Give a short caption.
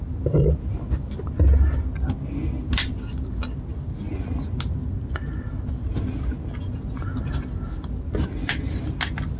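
Hard plastic toy parts being handled and folded.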